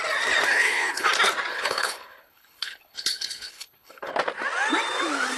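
Die-cast toy cars clinking against each other and the plastic dump bed of a toy dump truck, a scatter of sharp clicks, with a voice at the start and near the end around a short quiet gap.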